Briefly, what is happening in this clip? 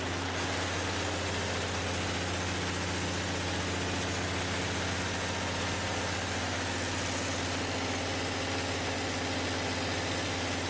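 Cummins NT855G turbocharged inline-six diesel engine of a 230 kW generator set running at a steady, unchanging speed.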